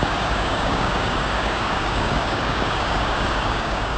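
Floodwater pouring through the open sluice gates of a river barrage: a steady rush of churning water with a low rumble beneath.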